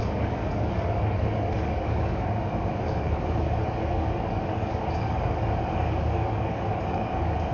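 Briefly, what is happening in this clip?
An MTR East Rail line R-Train electric train running past along an underground platform and away into the tunnel: a steady rumble of wheels and motors.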